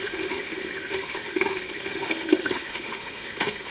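Bathroom tap running steadily into a sink, with a few short splashes or knocks.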